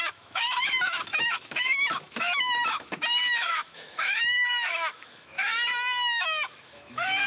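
A chicken squawking loudly over and over, about one squawk a second, each call falling in pitch: the distress squawks of a chicken being grabbed and held by hand.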